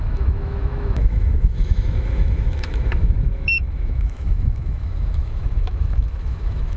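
Wind buffeting the microphone outdoors: a loud, steady low rumble, with a few faint clicks and one short high chirp about three and a half seconds in.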